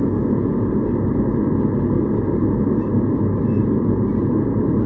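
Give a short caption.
Steady hiss and low hum from a home security camera's microphone in a quiet room.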